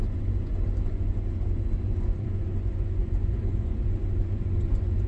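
Combine harvester running, heard from inside its cab: a steady low engine drone with a constant hum of machinery above it, no change in pace.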